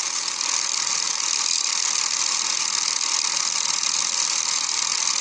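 Small 5-volt brushed DC drive motor and gearbox of a toy RC car running unloaded, wheels spinning free: a steady, high whirring.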